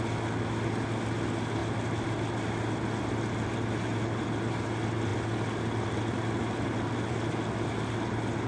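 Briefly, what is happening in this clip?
Window air conditioner running: a steady, unchanging motor hum under the rushing noise of its fan.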